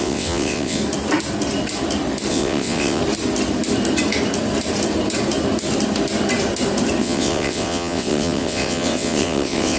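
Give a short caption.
Metal planer running, its table carrying a steel bar past the cutting tool as it planes the bar's flame-cut edge: a steady mechanical hum with rapid metallic clicking and clatter from the drive, without a break.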